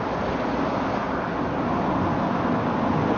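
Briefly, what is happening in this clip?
Road traffic: a van and cars driving past close by, their tyre and engine noise swelling and fading as each one goes by.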